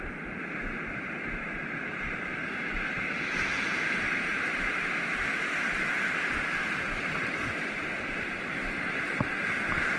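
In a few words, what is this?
ocean surf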